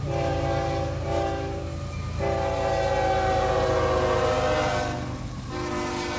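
Union Pacific diesel freight locomotive sounding its multi-tone air horn in long blasts as it passes, the horn's pitch dropping slightly as it goes by, over the low rumble of the engine and rolling cars. The horn breaks off briefly about four and a half seconds in, then sounds again.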